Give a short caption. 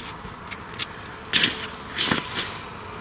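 A mandarin being peeled by hand: quick, irregular tearing and crackling of the peel coming away from the fruit.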